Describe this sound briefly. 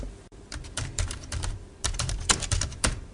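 Typing.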